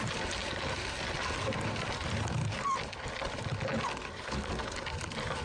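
Trek 920 gravel bike rolling over a dirt and gravel fire road: tyres crunching on loose gravel with many small rattles and clicks from the bike, under a steady rumble of wind on the handlebar-mounted action camera's microphone. A few brief high chirps come through around the middle.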